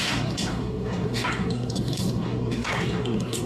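Shell being peeled off a cooled hard-boiled egg by hand: a sharp crackle just after the start, then a few small, scattered crackles and squishes as the shell and membrane come away easily.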